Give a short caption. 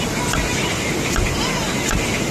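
Kitchen knife chopping through pumpkin onto a thick wooden chopping block.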